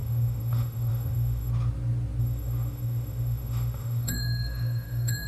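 A small shop door bell on a chain rings twice, about a second apart, each strike ringing on with a bright high tone, as a customer comes in. A low hum pulses steadily underneath.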